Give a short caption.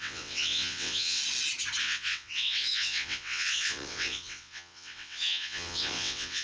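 A flock of canaries chirping and fluttering their wings as they crowd onto a plate to feed on pumpkin.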